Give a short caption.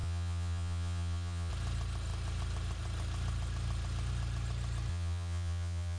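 Mitsubishi 4G63 DOHC 16-valve inline-four engine idling steadily, with a noise that the owner finds strange and cannot place.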